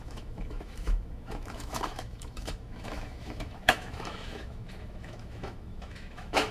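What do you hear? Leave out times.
A cardboard trading-card hobby box and its foil packs being handled on a table: scattered taps, knocks and short rustles.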